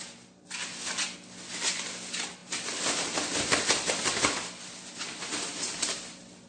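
Thin plastic bag crinkling and rustling as it is handled and diced blanched chayote is tipped into it from a plastic colander. A faint steady hum runs underneath.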